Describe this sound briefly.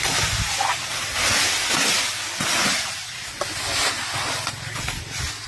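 Asian elephant feeding on leafy bamboo and grass.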